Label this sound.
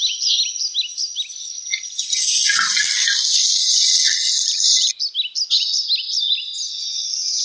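frying pan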